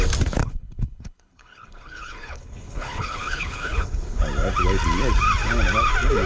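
Spinning reel being cranked to reel in a hooked fish, its gears whirring in wavering, rising and falling tones with a break about a second in, over a steady low rumble.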